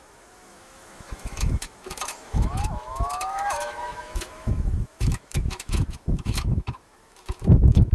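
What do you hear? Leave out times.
Wind buffeting the microphone in irregular gusts, with a compact tractor's engine running faintly underneath as the tractor is driven off a flatbed trailer.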